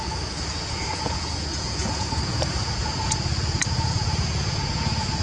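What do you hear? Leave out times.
Steady high-pitched insect chorus that runs without a break, with a fainter, lower pulsing insect call beneath it and a few scattered small clicks and taps.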